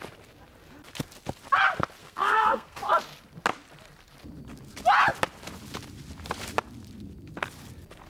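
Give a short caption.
Men laughing and calling out in short bursts, with scattered sharp knocks in between.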